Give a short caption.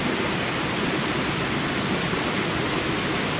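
A steady high-pitched chorus of insects, such as crickets, over an even background hiss.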